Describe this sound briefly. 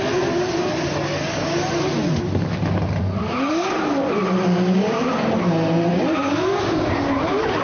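Nissan 180SX drift car sliding sideways: its engine note rises and falls over and over as the throttle is worked, with a high, wavering tyre squeal over it.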